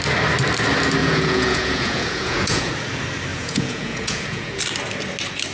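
Metal tweezers clicking and tape crinkling as adhesive tape is picked at and peeled off a GPS unit's circuit board and battery. The sound is a scatter of sharp ticks, the loudest about two and a half seconds in and several in quick succession later on.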